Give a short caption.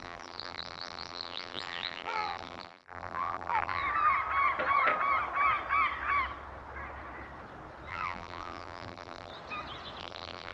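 Wild birds calling.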